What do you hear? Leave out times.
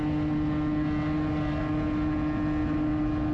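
Aprilia SR 50 scooter's 50cc two-stroke engine through a LeoVince TT aftermarket exhaust, ridden under throttle. The engine holds a high, steady pitch.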